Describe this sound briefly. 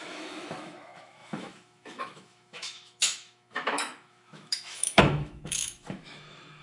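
Hand socket ratchet clicking in short strokes as bolts are run down, with metal clinks and a knock of tools against the frame.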